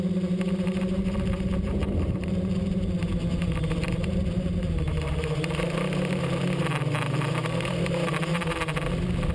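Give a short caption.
XAircraft X650 V4 quadcopter's four electric motors and propellers humming steadily, heard from the camera on the craft.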